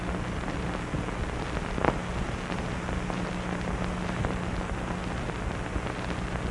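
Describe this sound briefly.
Steady hiss and light crackle of an old film soundtrack, with a faint low hum and a few soft clicks.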